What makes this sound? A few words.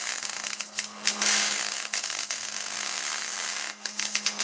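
welder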